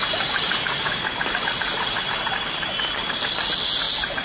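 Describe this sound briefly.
Nature ambience.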